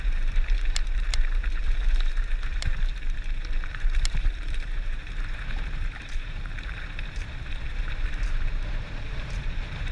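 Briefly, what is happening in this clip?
Wind buffeting the camera microphone over the rolling rush of a Specialized Stumpjumper FSR mountain bike's tyres on loose gravel, with scattered sharp clicks and knocks from the bike.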